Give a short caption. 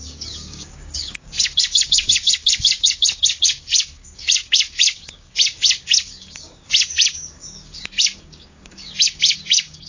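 Bar-winged prinia (ciblek) singing: phrases of rapid, high-pitched chirps repeated over and over.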